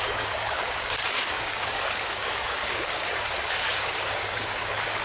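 Small creek's current running, a steady rush and babble of moving water, with a short louder burst about a second in.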